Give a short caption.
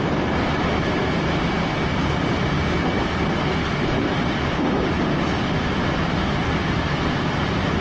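Moscow metro train running through the tunnel between stations, heard inside the car: a steady rumble of wheels on rail. A few brief knocks come through it.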